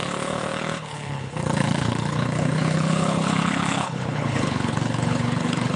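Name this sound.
motorcycle engine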